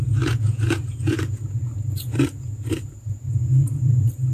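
Kitchen knife scraping and crunching through thick, soft freezer frost in short strokes, about two a second, thinning out after about halfway, over a steady low hum.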